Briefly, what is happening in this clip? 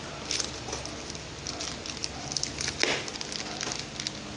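Plastic courier pouch crinkling and rustling as hands grip and pull at it, in irregular crackles and sharp snaps.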